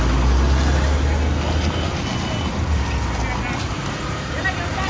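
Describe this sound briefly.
Traffic-jam noise: motorcycle and truck engines running at low speed close by, with people's voices in the background.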